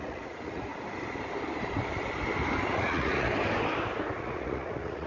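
A vehicle passing, its sound swelling to its loudest about three and a half seconds in and then fading away.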